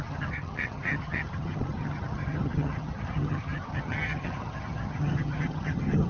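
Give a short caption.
Several domestic ducks quacking in short, repeated calls.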